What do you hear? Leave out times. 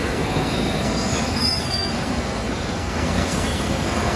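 Congested road traffic running steadily, with vehicle horns honking several times over it.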